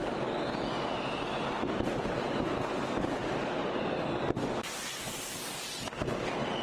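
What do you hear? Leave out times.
Many fireworks going off at once: rockets and firecrackers in a dense, continuous crackle of bangs and pops.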